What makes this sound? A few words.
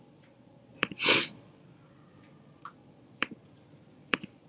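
mouse click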